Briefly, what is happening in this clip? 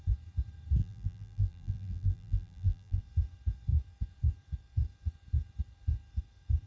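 A person's heartbeat picked up through a homemade stethoscope microphone on the chest.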